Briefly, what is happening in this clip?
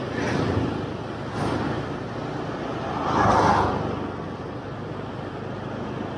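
Road traffic heard from a moving motorcycle: a steady rumble with several vehicles passing close by.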